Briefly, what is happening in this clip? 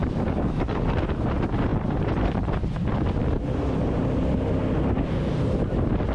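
Steady heavy wind buffeting the microphone of a speeding jet boat, over the rush of river water and the boat's engine.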